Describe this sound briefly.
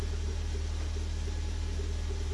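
Mazda MX-5 Mk3's four-cylinder engine idling steadily.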